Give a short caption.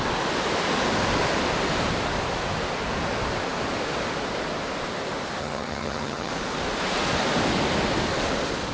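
Ocean surf breaking and washing up a sand beach.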